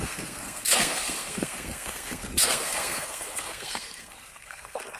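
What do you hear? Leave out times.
Bamboo plunge-basket fish trap (polo) slapped down into shallow muddy water again and again, each plunge a loud splash.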